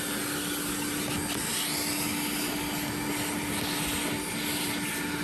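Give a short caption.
1969 Electrolux Model 1205 canister vacuum running with a steady hum and suction hiss. Its plastic crevice tool rubs and scrapes over the car's carpet, with a few sharp knocks against the trim.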